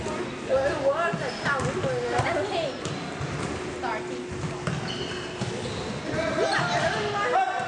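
Basketball bouncing on a hardwood gym floor during play, with repeated short thumps and players' footsteps, echoing in the large hall.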